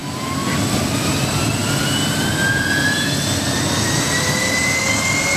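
Sikorsky S-58T helicopter running on the ground, its twin-turbine Twin-Pac engines whining over the low rumble of the turning rotors. The turbine whine rises slowly and steadily in pitch.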